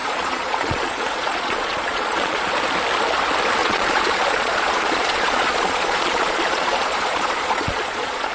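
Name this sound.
water feature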